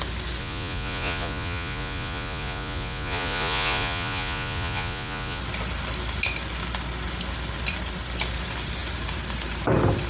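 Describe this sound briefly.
Food sizzling in a pot as boiled rabbit pieces go back in on frying onion, pepper, tomato paste and spices.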